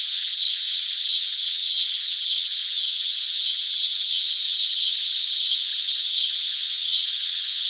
Soundscapes > Urban
AMBInsc Cicada Chorus Twilight Birds Insects Mid-August Kansas City Humid Usi Pro ORTF RambleRecordings
This is the sound of an early evening cicada chorus in Kansas City, Missouri. This was recorded on a Tuesday evening, around 19:00h in mid-August. While the cicadas dominate the sound, there are some bird sounds mixed in around #4:30. My mics are a pair of Uši Pros, mounted magnetically to the railing of a tall patio, about 1 meter apart and about 5 meters off the ground. The audio was lightly processed in Logic Pro, just to cut the lows and very slightly boost the mid-high frequencies where the cicadas were making the most noise. The weather was in the high 20s celsius, humid, still, and cloudless.
cicadas, twilight, insect, insects, field-recording, cicada, night, ambience, evening, summer, nature, birds, urban